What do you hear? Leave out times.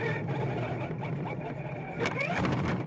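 Radio-controlled car driving on asphalt, recorded from a camera on its body: motor whine rising and falling over a steady rumble of tyres and wind.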